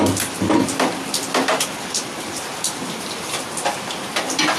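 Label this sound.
hand tools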